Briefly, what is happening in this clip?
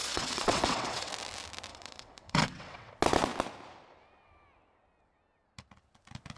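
"Fear In My Enemy's Eyes" consumer firework cake firing.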